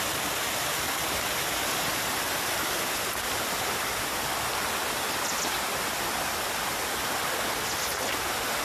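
Small waterfall: water running down over rocks into a pool, a steady rushing hiss, with a few faint high clicks over it.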